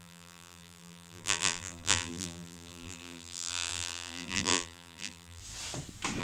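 Handling noise from a handheld phone being swung around: a few scattered sharp clicks and taps, in pairs about one and a half seconds in and again near five seconds, with a soft rustle between them.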